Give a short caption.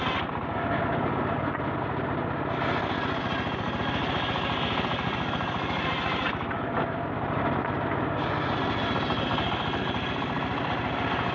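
Homemade circular sawmill ripping mahogany boards.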